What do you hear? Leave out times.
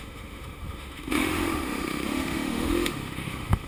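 Dirt bike engine revving up and dropping off again and again as the throttle is worked along a rough trail, with frequent sharp knocks and rattles from the bike over bumps.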